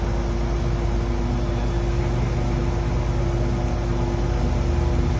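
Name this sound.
crane engine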